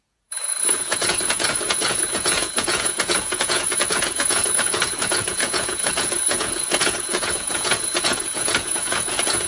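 Twin-bell alarm clock ringing in a loud, rapid metallic clatter, together with a motor-driven fake hand slapping a face over and over. It starts abruptly about half a second in and stops just before the end.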